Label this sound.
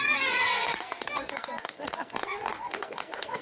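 clapping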